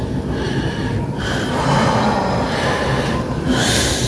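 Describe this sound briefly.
A person breathing heavily.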